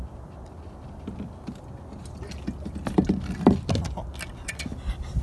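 Knocks, clatter and rustling from hauling in a magnet fishing rope with a heavy catch and handling the camera, over wind rumble on the microphone. The knocks come thicker and louder in the second half.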